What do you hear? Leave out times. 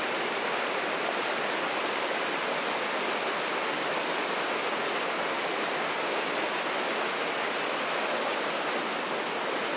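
Small waterfall on a mountain creek pouring into a plunge pool.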